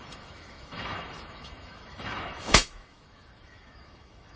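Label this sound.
slap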